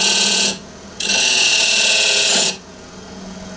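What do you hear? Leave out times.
A lathe tool scraping fine grooves into the face of a spinning wooden disc, a hiss in three bouts.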